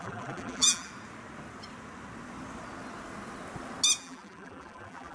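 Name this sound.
lapwing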